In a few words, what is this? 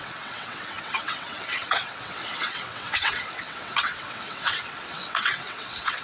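footsteps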